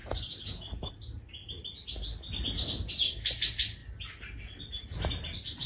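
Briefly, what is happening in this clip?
Black siskins chirping and twittering.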